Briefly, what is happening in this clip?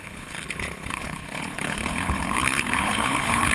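Dirt bike engine running hard on a motocross track, the revs rising and falling with the throttle, with a couple of brief sharp drops in sound as the throttle is cut or a gear is changed.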